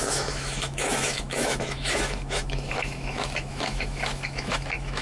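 Close-up chewing of a mouthful of spicy stir-fried webfoot octopus with bean sprouts: a quick run of short bites and mouth clicks, thinning out toward the end.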